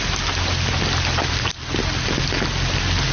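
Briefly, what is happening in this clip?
Steady heavy rain falling on a surface, a dense patter of individual drops over a continuous hiss, with three very brief dips in level spread through it.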